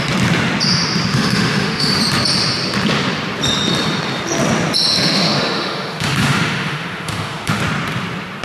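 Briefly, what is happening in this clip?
A basketball dribbled on a hardwood gym floor, bouncing in an irregular rhythm.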